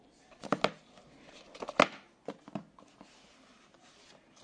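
Cardboard Apple Watch packaging being handled and opened: a scatter of sharp taps, scrapes and rustles, the loudest a knock about two seconds in.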